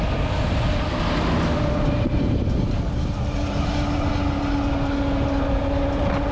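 KTM Duke motorcycle's single-cylinder engine running at a steady cruise, its note holding level, with wind rushing over the microphone.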